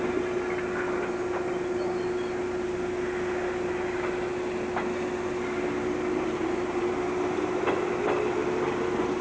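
A steady hum with a few scattered clicks. From about six seconds in, an electric train's motor whine rises in pitch and grows a little louder toward the end.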